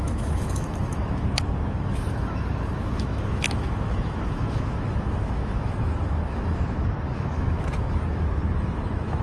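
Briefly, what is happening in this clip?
Steady low rumble of distant city road traffic, with a few faint clicks.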